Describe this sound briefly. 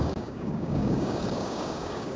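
Rushing wind buffeting the microphone of a skier's camera during a downhill run, mixed with the hiss of skis sliding on groomed snow.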